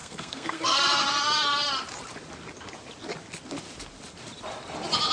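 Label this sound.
lamb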